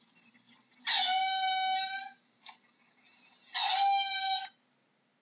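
A mongoose calling twice: each a single high call held at one steady pitch for about a second, with quiet gaps between.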